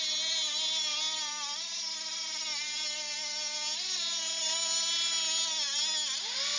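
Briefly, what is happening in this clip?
Handheld electric marble cutter with a diamond blade cutting a black granite slab.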